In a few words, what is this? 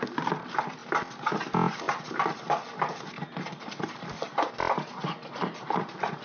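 spoon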